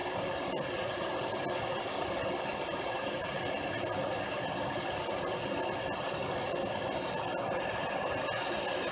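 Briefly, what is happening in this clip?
MAP gas torch burning with a steady, loud hiss as its flame heats a rusted rotor locking screw so the metal expands and lets go of the seized screw.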